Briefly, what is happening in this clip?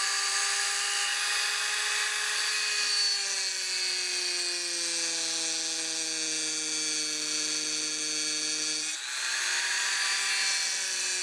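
Rotary tool with a thin abrasive cut-off disc cutting a small carbide plate held in a vise: a steady high motor whine whose pitch drifts lower as the disc bites into the hard metal.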